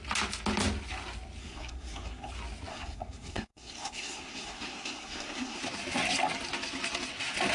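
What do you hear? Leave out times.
Toilet brush scrubbing inside a toilet bowl full of cleaner and water.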